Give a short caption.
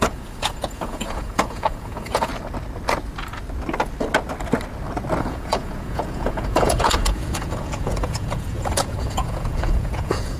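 Scattered small clicks and rattles of metal and plastic as wire connectors are worked loose from a toaster oven's power supply board by hand and with pliers.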